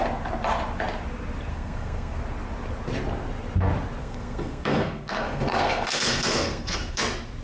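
Hand tools and transmission parts handled on a workbench: irregular clicks, knocks and scrapes, with a dull thud about three and a half seconds in and a busier run of knocks in the second half.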